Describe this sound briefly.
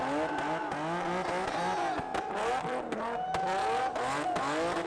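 Car engine revving hard, its pitch rising and falling over and over in quick pulses, with tyre squeal as the car slides sideways in a drift on wet pavement.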